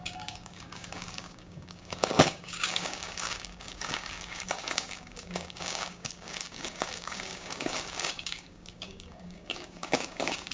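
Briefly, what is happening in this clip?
Plastic courier mailer crinkling and tearing as it is slit open with a utility knife and pulled apart: irregular rustling with sharp crackles.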